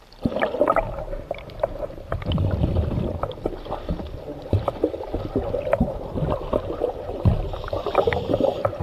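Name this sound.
underwater water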